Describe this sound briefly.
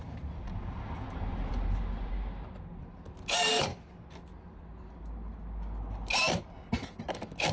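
Cordless drill-driver driving screws through a steel mounting plate into a wooden frame.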